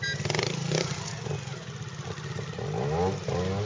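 Trials motorcycle engine running at low revs with a fast, even pulse, revved up in a rising sweep about three seconds in as the bike is worked over rocks.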